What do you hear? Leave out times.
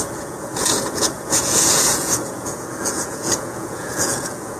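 150-grit sandpaper rubbing lightly along the edges of thin balsa fins in short, irregular strokes, knocking off the small nubbins left where the fins were cut free.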